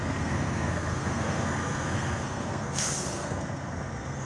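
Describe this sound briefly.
Engine and road noise of a moving vehicle heard from inside its cab: a steady low rumble that swells louder and eases off as it drives along the highway.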